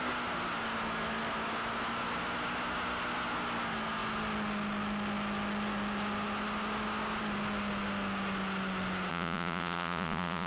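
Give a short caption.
Sport motorcycle engine heard from an onboard camera while riding, under steady wind and tyre noise.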